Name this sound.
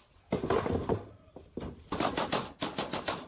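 hammer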